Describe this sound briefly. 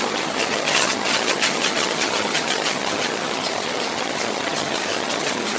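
Fingertips patting bubble wrap laid over a soap-soaked wool felt heart, faint quick soft pats with light plastic crinkle. This is the wet-felting stage, where gentle patting works the wet fibres into clinging together.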